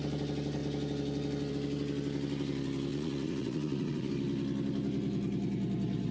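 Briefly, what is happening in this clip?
Infiniti Q50 engine idling steadily with its axle-back exhaust removed, so it runs open and loud through the remaining pipes.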